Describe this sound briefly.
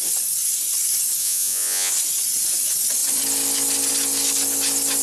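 Compressed-air blow gun blasting air into an engine bay to clear out loose dirt: a loud, continuous hiss.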